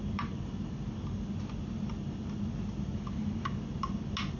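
Several short, light clicks of kitchenware being handled, with the loudest near the end, over a steady low hum.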